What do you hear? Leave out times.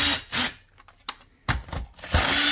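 Cordless drill/driver backing out the CPU heatsink screws in a Dell PowerEdge R620 server, in two runs.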